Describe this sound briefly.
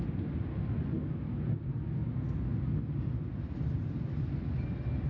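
Automatic car wash equipment running as a steady, loud rumble, heard from inside the car's cabin.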